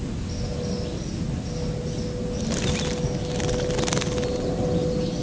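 A female northern cardinal splashing in a shallow bird bath, a brief flurry of wings beating the water about two and a half seconds in that lasts about a second and a half. Under it run a steady faint hum and faint short high chirps, repeating.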